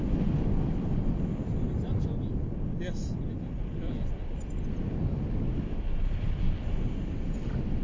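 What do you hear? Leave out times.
Wind buffeting the camera microphone in flight on a tandem paraglider.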